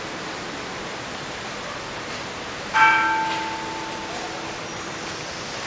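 A metal bell struck once about two and a half seconds in, ringing with several clear tones that fade over a second or two, over a steady faint hiss of room noise.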